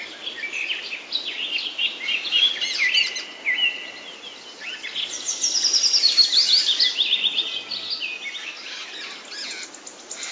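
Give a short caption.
Jungle babblers chattering.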